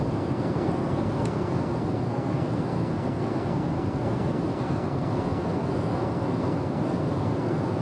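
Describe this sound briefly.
Steady in-flight cabin noise of a Boeing 777-300ER: a constant, even rush of airflow and engine drone heard from inside the passenger cabin.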